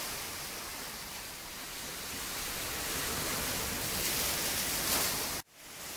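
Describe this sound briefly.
Ocean surf.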